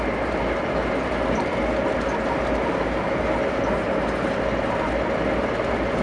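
Steady rumble and rush of a VIA Rail passenger train running at speed, heard from inside the coach, with a steady hum running through it.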